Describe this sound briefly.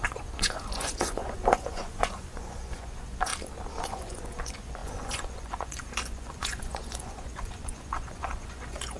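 Close-miked wet chewing and lip smacking as rice and mutton curry are eaten by hand, with the squelch of fingers mixing rice and gravy.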